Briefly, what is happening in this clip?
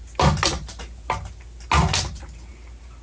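A cat's paw knocking against spinning ceiling fan blades as it swats at them: about a dozen irregular sharp slaps and knocks, some in quick pairs, over a low steady hum.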